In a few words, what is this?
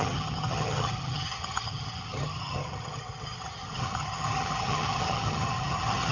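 wind and waves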